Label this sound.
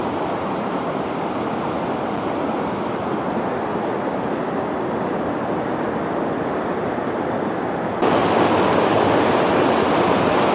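rapids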